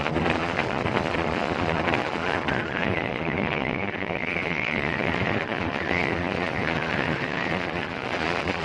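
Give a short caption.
Wind buffeting the microphone of a moving motorbike at highway speed, over the steady noise of the engine and tyres on the road.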